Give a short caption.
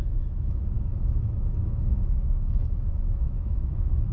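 Car road and engine noise heard from inside the cabin while driving: a steady low rumble of tyres and engine.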